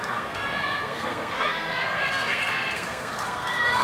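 Several people's voices chattering and calling out over one another, with the footsteps of a group jogging on grass.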